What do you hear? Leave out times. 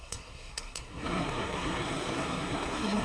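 Handheld gas blowtorch: several sharp clicks of the igniter.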